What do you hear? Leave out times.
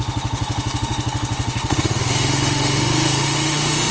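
ATV engine idling with an even pulse.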